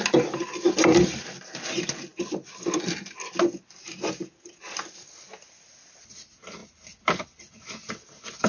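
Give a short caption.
Hands handling wires and parts inside a plywood speaker cabinet: scattered small clicks and knocks with bouts of rubbing and scraping.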